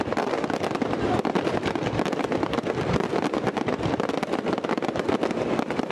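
Fireworks finale barrage, with aerial shells and ground fountains firing together. It makes a dense, unbroken crackle of rapid bangs and reports.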